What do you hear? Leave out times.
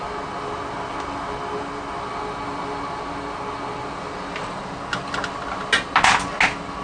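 Steady hum of a small bench fan running, with a few sharp clicks and taps of hand tools on the workbench.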